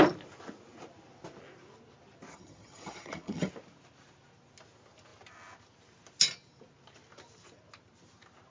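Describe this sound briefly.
Tools being handled and set down on a tabletop.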